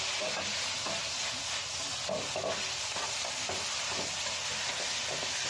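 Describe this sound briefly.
Green vegetables sizzling in a hot wok as they are stir-fried, with a wooden spatula scraping and tossing them in irregular strokes over a steady hiss.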